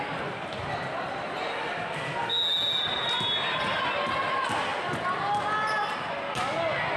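Volleyball hall ambience: many overlapping voices from players and spectators. A referee's whistle sounds once, briefly, about two and a half seconds in. Several sharp thuds of volleyballs being hit or bounced follow, the loudest about five and a half seconds in.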